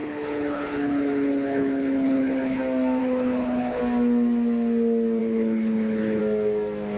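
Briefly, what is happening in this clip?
Chassis dyno roller and motorcycle rear wheel coasting down after a pull, a steady whine that falls slowly and evenly in pitch.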